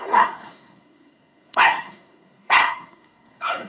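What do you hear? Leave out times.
Two Yorkshire terriers sparring, barking in short, sharp yaps again and again, with quieter growling between the barks.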